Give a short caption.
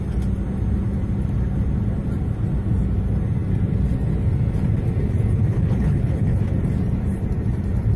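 Airliner cabin noise during landing, picked up by a phone.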